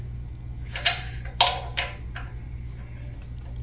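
About four light, sharp metallic clicks and knocks in the first half, the second the loudest, as a steel sleeve tool is worked by hand onto the crankshaft nose at the timing chain cover, over a steady low hum.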